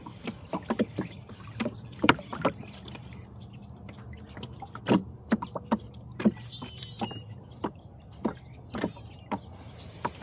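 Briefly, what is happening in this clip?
Irregular knocks and clicks from a rowboat drifting slowly.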